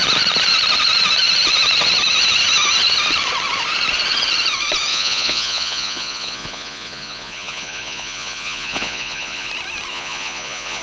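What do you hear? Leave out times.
Electric motor and drivetrain of a tracked RC crawler truck whining as it is driven.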